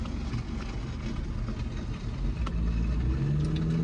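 Steady low rumble of a car heard from inside the cabin, with a few faint clicks and a short low hum near the end.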